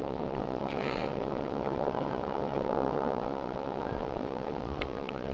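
Large rockfall of rock and snow crashing down a mountain cliff: a steady, low rushing rumble.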